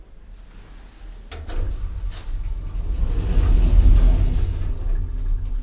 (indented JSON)
{
  "title": "lippstadt, lippischer hof, elevator - lippstadt, lippischer hof, elevator 03",
  "date": "2009-09-29 19:12:00",
  "description": "the fascinating and spooky sound of a hotel elevator driving down\nsoundmap nrw - social ambiences and topographic field recordings2",
  "latitude": "51.68",
  "longitude": "8.34",
  "altitude": "79",
  "timezone": "Europe/Berlin"
}